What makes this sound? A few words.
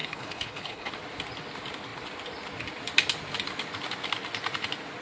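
computer keyboard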